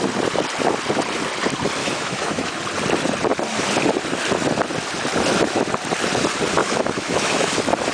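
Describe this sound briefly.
Water rushing and splashing along the hulls of a Warren Lightcraft Little Wing sailing trimaran going to windward, mixed with steady wind buffeting the microphone. A continuous, loud rush with small irregular splashes throughout.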